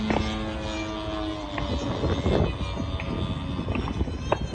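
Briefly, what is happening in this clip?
Engine and propeller of a radio-controlled aerobatic model airplane in flight.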